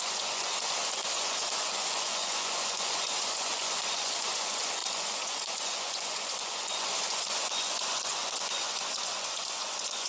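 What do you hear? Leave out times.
Heavy rain falling steadily: a dense, even hiss with many sharp ticks of individual drops.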